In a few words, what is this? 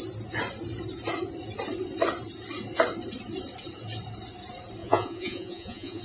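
frying food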